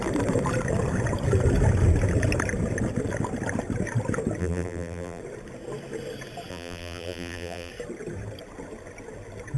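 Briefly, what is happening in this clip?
Scuba diver's regulator breathing heard underwater.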